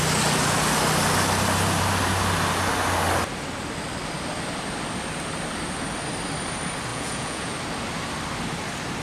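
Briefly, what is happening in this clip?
Diesel engine of a MAN single-deck city bus pulling away, its note rising and falling several times as the gearbox changes up, amid road traffic.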